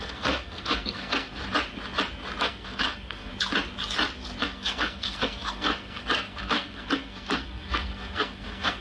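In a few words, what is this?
ice chewing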